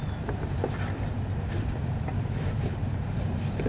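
Steady low hum with faint, scattered light ticks and knocks as a kayak moves slowly through lily pads.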